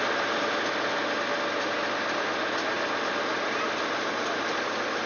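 Brill Model 75 railcar's engine idling while the railcar stands: a steady drone with a held tone.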